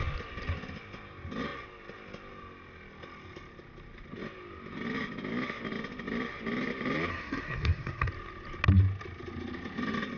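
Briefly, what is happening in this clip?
KTM dirt bike engine revving up and down at low trail speed, with scattered knocks and clatter as the bike works over ruts and branches.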